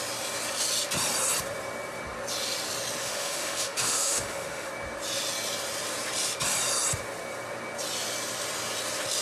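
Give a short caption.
An upholstery-cleaning extractor runs with a steady motor hum while its hand tool is drawn over sofa fabric in repeated strokes.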